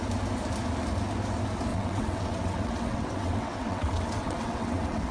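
Food sizzling in a pan on the stove: a steady hiss with faint crackles over a low hum.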